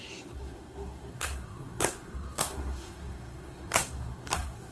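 Homemade slime pressed and folded by hand for the 'click' test, giving about five faint, sharp clicks at uneven intervals as trapped air pops.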